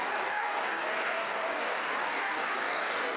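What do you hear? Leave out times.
Audience applauding steadily, with a few voices heard over the clapping.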